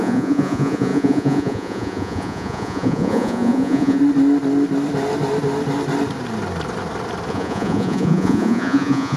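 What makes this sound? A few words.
car engine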